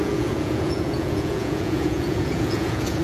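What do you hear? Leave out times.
Heavy diesel trucks running past close by in steady road traffic: a continuous engine drone and tyre rumble.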